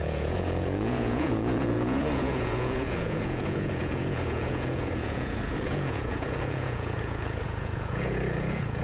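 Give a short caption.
KTM 690 Enduro's single-cylinder engine running as the motorcycle is ridden, its revs rising and falling repeatedly with the throttle and gear changes.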